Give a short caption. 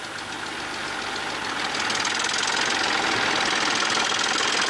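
Small tractor engine running under load as it pulls a loaded cart away, growing steadily louder as it passes close by.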